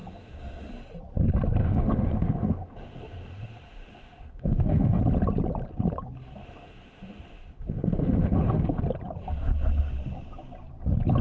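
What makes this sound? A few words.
scuba regulator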